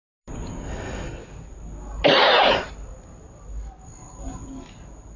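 One loud cough from a man about two seconds in, over a steady high-pitched trill of crickets.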